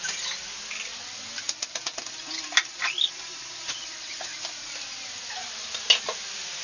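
Table sounds of a meal eaten by hand: a run of light clicks and clinks of ceramic plates and a spoon, with fingers picking at food on a plate, over a steady hiss. A short high squeak rises about two and a half seconds in.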